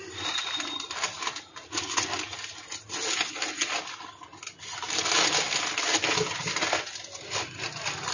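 Plastic courier mailer bag crinkling and rustling as it is handled and torn open by hand.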